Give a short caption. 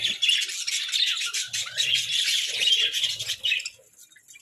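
A flock of budgerigars chattering continuously in fast, high twittering and chirps.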